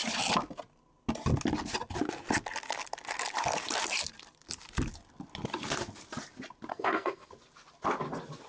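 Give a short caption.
Plastic shrink wrap crinkling and tearing as it is stripped off a sealed Bowman Draft Sapphire Edition trading card box, with sharp snaps among the rustling.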